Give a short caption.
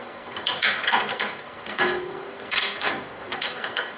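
Hand socket ratchet working a bolt on a highway-peg clamp on a chrome engine guard: scattered metallic clicks and clinks in short clusters.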